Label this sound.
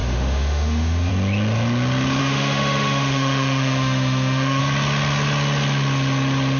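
car engine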